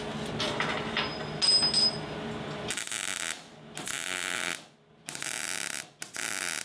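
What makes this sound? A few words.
welder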